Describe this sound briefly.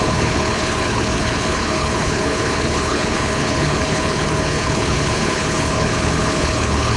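A bus engine idling steadily.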